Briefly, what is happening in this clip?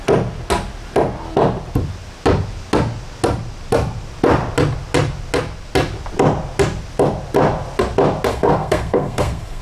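Hammers driving nails into wooden roof boarding and battens.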